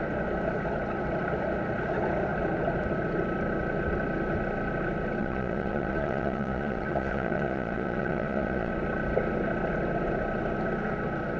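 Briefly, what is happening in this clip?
Steady underwater hum and hiss of a swimming pool, heard through a submerged camera, with a few constant tones.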